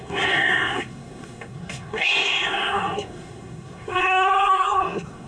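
Domestic cat meowing: three long, drawn-out meows of about a second each, each holding a steady pitch, about two seconds apart.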